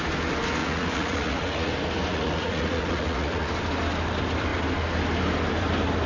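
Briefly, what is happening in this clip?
Steady ambient din of a busy covered fish market: an even background noise over a constant low hum, with no single sound standing out.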